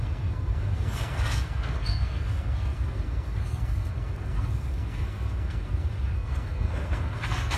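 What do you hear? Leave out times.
Double-stack well cars of a CSX intermodal freight train rolling past: a steady low rumble.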